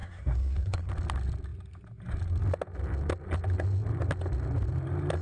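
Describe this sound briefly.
Wind buffeting and low rumble on a handlebar-mounted camera as a cyclocross bike is ridden over dirt and gravel, with occasional knocks and rattles from bumps.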